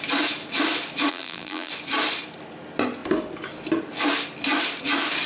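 Fried cornflakes and poha chivda tossed by hand in a large metal pot to work in the spices: a crisp, dry rustling crunch in a steady rhythm of about two strokes a second. It pauses briefly in the middle, with a single sharp click, then resumes.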